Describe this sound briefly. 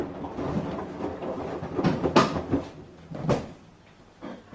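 Samsung EcoBubble front-loading washing machine drum tumbling a wet load in its fast wash cycle, with a rumbling clatter and knocks as the laundry turns over.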